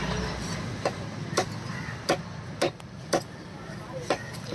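About six sharp, irregularly spaced knocks of a heavy fish-cutting knife striking a hard surface, over roughly three and a half seconds.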